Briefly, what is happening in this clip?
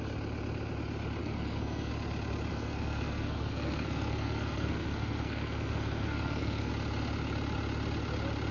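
New Mahindra tractor's diesel engine idling steadily with a low, even hum.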